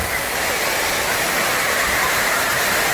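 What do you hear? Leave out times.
Water rushing down a splash-park slide and splashing from the play structure's sprays, a steady even hiss.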